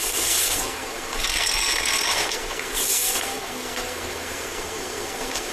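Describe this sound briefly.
Forestry machine working: a steady low engine hum.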